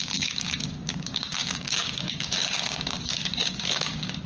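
Foil wrapper of a Pokémon trading-card booster pack being torn open by hand, crinkling and crackling in a dense run of sharp crackles.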